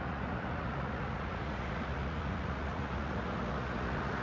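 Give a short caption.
Steady outdoor city ambience: a continuous rumble of street traffic, even throughout.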